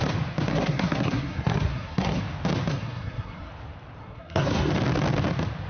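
Daytime fireworks shells bursting overhead: a run of loud bangs about every half second, then a dense volley of overlapping bangs lasting about a second, each with a rumbling echo that dies away.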